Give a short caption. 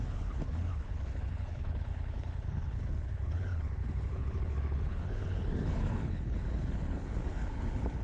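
Husqvarna Norden 901 parallel-twin engine running as the bike is ridden off-road, its pitch rising and falling with the throttle, over a steady low rumble of wind on the helmet microphone.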